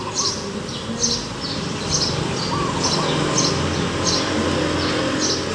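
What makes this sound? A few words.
bird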